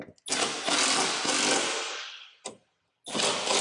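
Cordless 3/8-inch impact wrench with a 13 mm socket hammering as it tightens the nuts on the hood hinge studs, in two runs: one of about two seconds, then a second starting a little after three seconds in.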